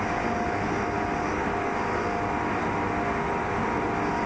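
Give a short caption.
Running sound inside motor car Mo 2813 of a Kintetsu 2800 series electric train: a steady whine from the traction motors and gears over the rumble of wheels on rail, holding at an even speed.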